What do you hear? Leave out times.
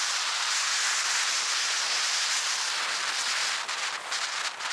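Steady rush and crackle of wind on a motorcycle-mounted camera's microphone at road speed, with no engine note standing out.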